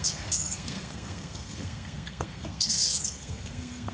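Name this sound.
leaf rustle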